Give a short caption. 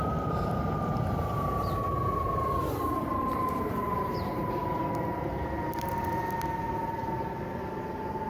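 Jet airliner passing high overhead.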